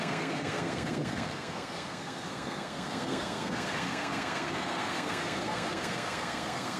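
Train of GWR passenger carriages headed by 41XX tank engine 4144 running along the platform, a steady noise of wheels on rail with one louder knock just under a second in.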